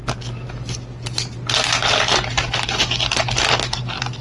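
Clear plastic zip-lock bag crinkling as it is handled, starting with a few light clicks, then dense crinkling from about one and a half seconds in that dies down near the end.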